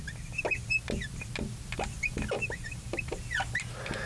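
Marker writing on a glass lightboard: a run of short, scratchy strokes and taps with brief high squeaks as the tip drags across the glass.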